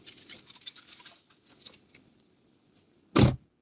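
Rustling and small clicks of someone climbing out of a car, then a car door shutting with one heavy thump about three and a half seconds in, heard from inside the cabin.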